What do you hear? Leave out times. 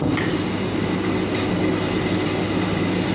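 A steady low mechanical hum of a running machine.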